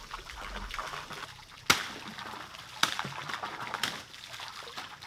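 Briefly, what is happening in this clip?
Steady trickle and splash of pond water, broken by irregular sharp chops of a machete cutting leafy green stalks.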